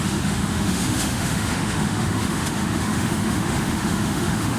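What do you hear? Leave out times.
Steady running noise of a Sri Lanka Railways M8 diesel locomotive, heard from its open cab door, with wind buffeting the microphone.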